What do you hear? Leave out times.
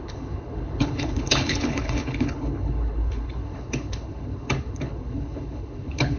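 Metal links of a Leatherman multitool bracelet clinking and rattling against a watch case while a small screwdriver works a screw at the lug: scattered light clicks and short jingles.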